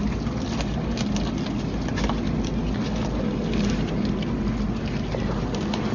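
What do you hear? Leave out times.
Cats chewing raw fish, with small irregular wet clicks and crunches. A steady low hum runs underneath.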